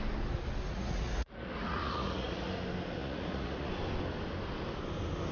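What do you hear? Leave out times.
Loud, steady rush of wind and city traffic noise on a bicycle-mounted GoPro riding along a street among cars and scooters.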